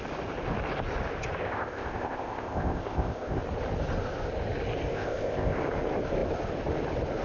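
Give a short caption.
Mountain bike ridden fast down a forest singletrack over dirt and snow.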